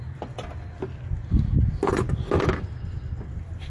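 Metal hose clamps and small hand tools being picked up and handled on the plastic engine cover: a few light clicks, a dull knock, then two sharp metallic clinks about two and two and a half seconds in.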